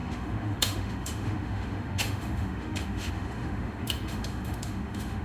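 Close-up chewing of crisp raw cucumber, with irregular sharp wet crunches, the loudest about half a second in, over a steady low hum.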